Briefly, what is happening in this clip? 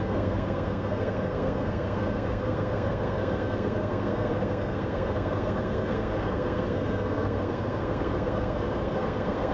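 Diamond DA40's four-cylinder piston engine and propeller droning steadily, heard inside the cabin on final approach.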